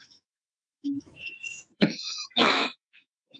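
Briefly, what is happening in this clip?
Scattered short voice sounds, grunts and breathy exhalations, coming through the call's microphone between pauses.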